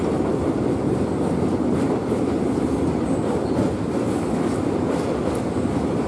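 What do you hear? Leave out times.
Local passenger train running over a steel truss bridge, heard from an open doorway: a steady, loud rumble of wheels on rail.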